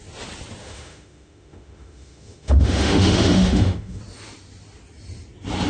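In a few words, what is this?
sliding door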